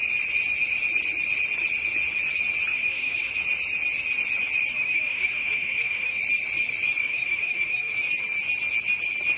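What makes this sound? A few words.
cicada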